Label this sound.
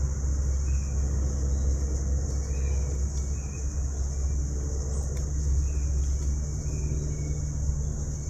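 road traffic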